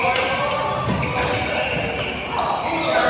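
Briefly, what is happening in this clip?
Background chatter of many voices in a large, echoing sports hall. Sharp knocks of badminton rackets hitting a shuttlecock come at irregular intervals, with two louder hits late on.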